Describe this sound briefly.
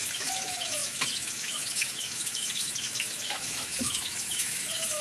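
Squash sticks deep-frying in hot oil in a frying pan: a steady sizzling hiss full of small crackles, with a few sharp clicks.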